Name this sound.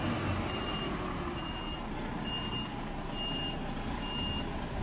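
truck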